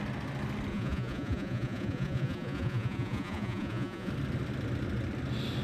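Steady low mechanical hum in the background, with no speech.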